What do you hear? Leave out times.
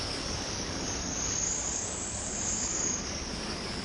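Loud, steady rush of whitewater churning through a river rapid.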